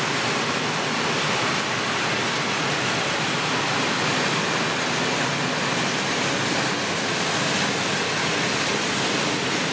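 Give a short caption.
Freight train of open coal wagons rolling past at a steady speed: a continuous, even noise of steel wheels running on the rails.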